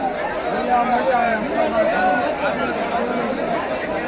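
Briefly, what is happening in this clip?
Crowd chatter: many people talking at once in an even babble at a busy livestock market.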